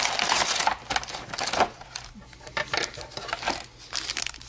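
Clear plastic packaging crinkling and crackling as it is handled. The crackling is dense for about the first second, then turns to scattered clicks, with one sharp click a little under two seconds in.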